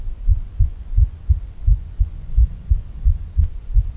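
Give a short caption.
Heartbeat pulsing in the neck at the carotid artery, picked up by a microphone held close.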